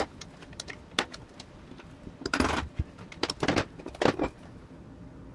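A hammer gives a run of light taps to a transfer punch set in the bolt holes of an aluminium adapter plate clamped to a T5 transmission's housing, marking the spots to drill. These are followed by three longer metallic scrapes and clanks as the steel C-clamps are undone and the plate is lifted off.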